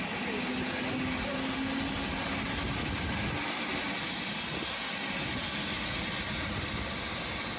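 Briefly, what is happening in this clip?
Air ambulance helicopter running on the ground: a steady turbine-and-rotor noise with a high whine that slowly rises in pitch as the engines spool up before lift-off.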